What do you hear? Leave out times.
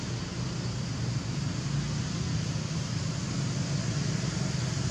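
Steady low rumble and hiss of wind buffeting the microphone.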